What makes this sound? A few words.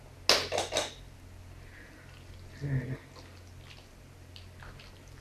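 spoon on bowl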